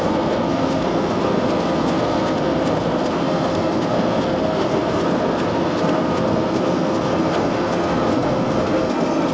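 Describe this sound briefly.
Industrial wood chipper driven by a large electric motor, running steadily with a constant clatter of many small rapid clicks.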